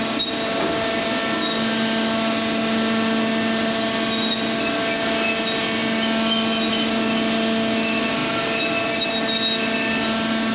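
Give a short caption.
Roundo R-21-S section bending machine running steadily as its rolls bend a square steel bar into a ring: a constant mechanical hum with a fixed whine over it.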